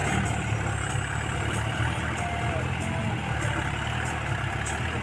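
Tractor diesel engine running hard under load, a steady low drone with no let-up, as the wheels try to pull out of deep mud.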